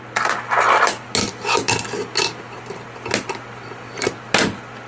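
Fingerboard tricks on a wooden box and desk: a series of sharp clacks as the little deck pops and lands, with a short scraping sound about a second in and the loudest clack near the end.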